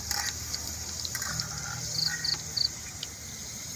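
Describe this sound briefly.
Breadfruit slices deep-frying in hot oil, a loud steady sizzle.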